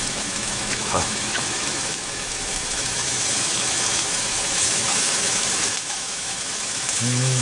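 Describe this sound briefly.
Beef sizzling and frying in a pan on a portable gas stove, stirred now and then.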